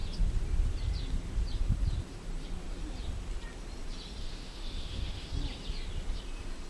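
Small birds chirping in short high calls, with a longer twittering run about halfway through and another near the end, over an uneven low rumble of wind on the microphone.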